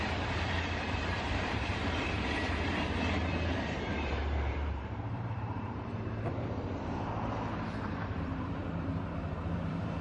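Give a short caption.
Indian express passenger train passing close at speed on electrified track.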